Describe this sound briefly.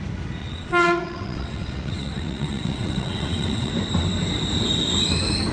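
A commuter electric train pulling into the platform.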